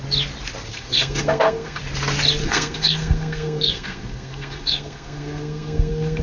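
Domestic pigeons cooing in low drawn-out phrases, with short high chirps repeating roughly once a second. Two sharp clicks come about a second and a half and two and a half seconds in.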